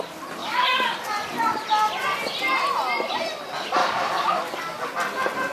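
Several children's voices chattering and calling at once, high and overlapping, with no clear words.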